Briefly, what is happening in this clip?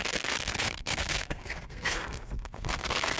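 Velcro hook-and-loop fastener being peeled apart close to the microphone.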